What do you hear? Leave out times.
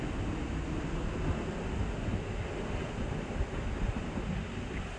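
Seljalandsfoss waterfall close by: a steady rushing of falling water, with wind and spray buffeting the microphone.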